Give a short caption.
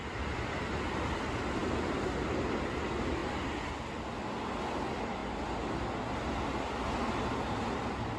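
A passing train running through the station platform without stopping.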